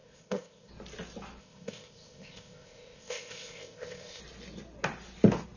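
A utensil scraping and clinking against a bowl as cake batter is stirred, in scattered knocks about a second apart, with a louder thump near the end.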